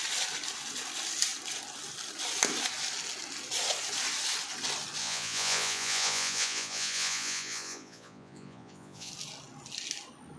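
Thin plastic bag crinkling and rustling as hands open it and take out thread mishri (crystal sugar), with many small clicks. About seven and a half seconds in it thins out to a few short rustles.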